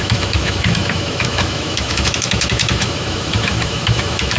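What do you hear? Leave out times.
Computer keyboard typing.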